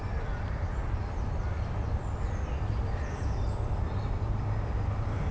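Wind buffeting the microphone as a steady low rumble, with birds chirping faintly in the trees.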